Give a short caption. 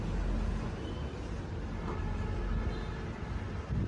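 Aftermarket electric strut power tailgate on a Nissan Terra closing under power, over a steady low rumble of background noise.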